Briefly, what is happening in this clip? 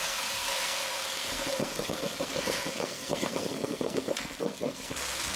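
Stir-fry of tofu and vegetables frying in a pan with a faint, steady sizzle, and a spatula stirring it.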